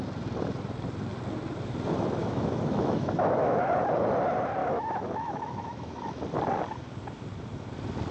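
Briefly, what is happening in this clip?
Wind rushing and buffeting over the microphone of a phone riding on a moving motor scooter, with the vehicle's running noise underneath.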